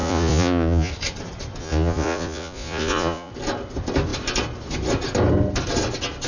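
A thin metal catalytic-converter shield plate being shifted by hand against the car's underbody: irregular scraping and rubbing with scattered knocks and clicks.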